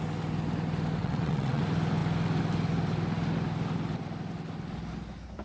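Boat engine running with a steady low hum, with wind and water noise, fading away near the end.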